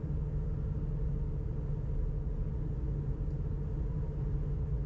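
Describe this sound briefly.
Electric S-Bahn train running at speed, heard from inside the passenger car: a steady low rumble of wheels on the rails with a constant hum from the drive.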